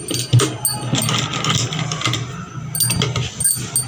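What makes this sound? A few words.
scissors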